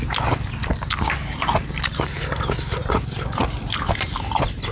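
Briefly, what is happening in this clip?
Close-up chewing of crunchy green papaya salad with raw shrimp.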